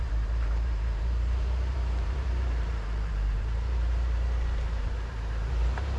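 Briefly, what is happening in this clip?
A Jeep engine running at low revs as it crawls over rock, a steady low rumble.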